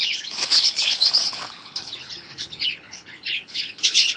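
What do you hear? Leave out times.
Many small birds chirping and twittering.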